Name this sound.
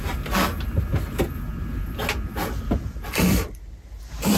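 drill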